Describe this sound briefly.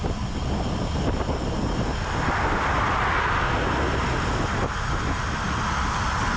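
Wind buffeting the microphone of a camera riding on a moving road bicycle.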